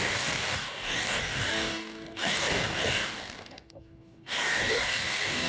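Corded electric drill with a paddle mixer churning stone adhesive in a plastic bucket, run in three bursts with short pauses, the motor pitch rising as it speeds up each time.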